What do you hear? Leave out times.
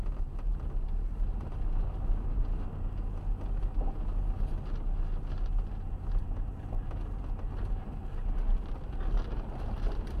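Car driving, heard from inside the cabin through a dashcam's microphone: a steady low rumble of engine and road noise.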